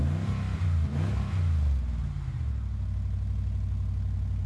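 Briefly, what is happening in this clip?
Ram 1500's 5.7 Hemi V8 exhaust through a Magnaflow muffler with resonators.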